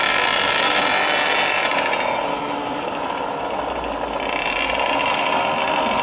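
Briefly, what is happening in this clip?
Goped gas scooter's stroked CY47 two-stroke engine revving hard under throttle.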